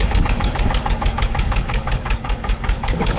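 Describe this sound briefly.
Tractor engine chugging with a rapid, even beat, easing off and picking up again a few times.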